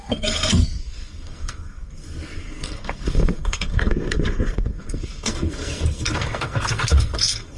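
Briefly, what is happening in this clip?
Brass gas fittings and an LPG pressure regulator being handled: scattered metallic clicks, clinks and knocks as the hose adapter is pushed in and the regulator is fitted onto the gas cylinder's valve.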